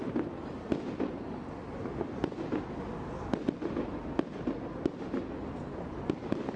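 Fireworks display: aerial shells bursting in an irregular run of sharp bangs, about two a second.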